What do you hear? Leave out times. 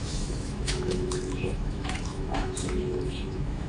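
Close-miked eating of spaghetti with meat sauce: a plastic fork scraping and twirling noodles on a disposable plate, and wet mouth smacks and chewing, heard as scattered faint clicks.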